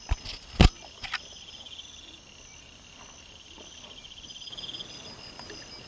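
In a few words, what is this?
insects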